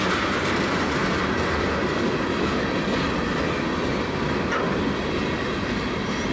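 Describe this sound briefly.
Cars of a mixed freight train (tank cars, boxcars and covered hoppers) rolling past at trackside.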